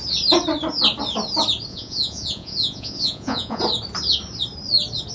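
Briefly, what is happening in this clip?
Chickens: a constant run of rapid, high chirps, each falling in pitch.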